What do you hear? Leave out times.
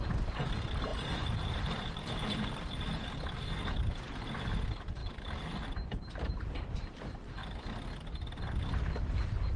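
Sailboat sheet winch being worked by hand, its pawls clicking in a ratchet, over a steady low rumble of wind on the microphone.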